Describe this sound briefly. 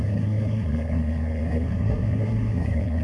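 Honda Transalp 600's V-twin engine running steadily under way.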